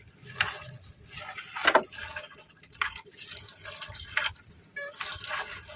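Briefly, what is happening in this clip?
Seawater dripping and splattering in irregular spatters from a wet fishing net being hauled in by hand, with a few short sharp knocks.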